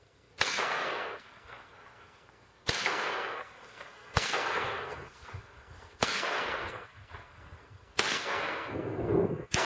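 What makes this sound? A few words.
pistol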